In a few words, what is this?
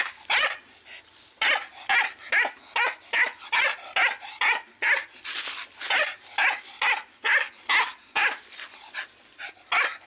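dog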